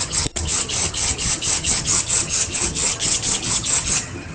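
Hairspray being sprayed onto a bun of hair: a hiss that pulses about five times a second and stops about four seconds in.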